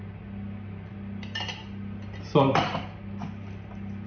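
A metal spoon clinking twice against a glass mixing bowl about one and a half seconds in, over a steady low hum.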